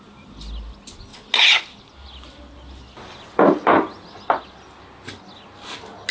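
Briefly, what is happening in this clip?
A spoon working thick cream and mustard in bowls: scattered soft plops and taps.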